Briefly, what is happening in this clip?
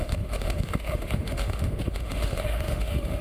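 Wind rushing over the microphone of a rider-mounted camera, mixed with the constant rattle of a cyclocross bike being raced over rough ground.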